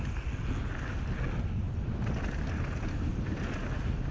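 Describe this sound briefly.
Wind buffeting the microphone and mountain-bike tyres rolling fast over a dirt singletrack during a downhill run: a steady, rumbling rush with no let-up.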